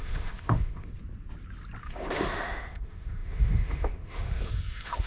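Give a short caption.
Water slapping against the hull of a small boat at sea, over a low wind rumble.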